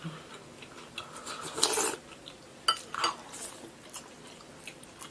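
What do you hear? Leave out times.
Metal spoons clinking and scraping against bowls of porridge, a few sharp clinks among soft eating noises, with bites into pan-fried chive pockets.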